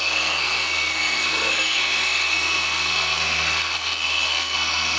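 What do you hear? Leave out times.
Electric car polisher running steadily with a foam pad pressed on the paint, a constant motor whine as it buffs oxidized single-stage paint with compound.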